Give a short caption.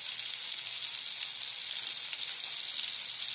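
A spoonful of butter melting in hot oil in a pan, sizzling steadily with a high hiss and a few faint pops.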